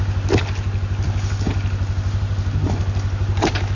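Steady low mechanical hum with a fast, even pulse, with two short sharp clicks, one about half a second in and one near the end.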